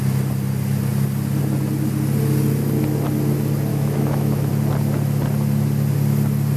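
Tow boat's engine running steadily at towing speed, a constant low hum, over the rush of water and wake spray.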